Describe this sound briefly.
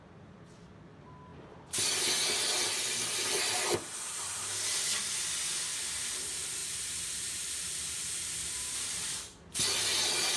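CNC plasma torch cutting thin sheet metal.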